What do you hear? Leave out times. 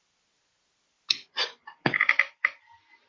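Two short clusters of clicks and knocks over a web-conference microphone.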